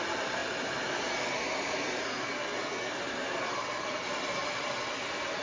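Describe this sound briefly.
Handheld hair dryer running steadily: an even rush of air with a faint steady whine.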